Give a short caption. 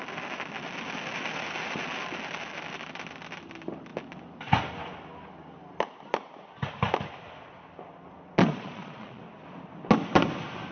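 Aerial fireworks shells bursting overhead with sharp bangs, about ten of them, several in quick pairs.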